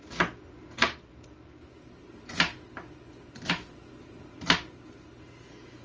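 A knife chopping on a cutting board: six or seven sharp, irregularly spaced knocks, the last about four and a half seconds in.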